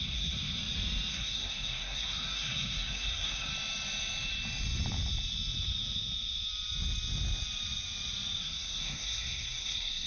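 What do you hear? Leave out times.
Zipline trolley pulleys running along the steel cable, a steady high whine that slowly falls in pitch.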